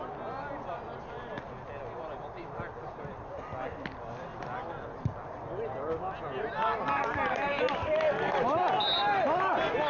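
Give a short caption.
Indistinct shouting and calling from players and sideline voices across an outdoor Gaelic football pitch.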